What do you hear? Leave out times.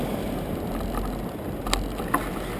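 Steady wind and road rumble on a bicycle-mounted camera's microphone while riding, with frequent short rattles and knocks from the bike over rough pavement. Cars pass on the road alongside.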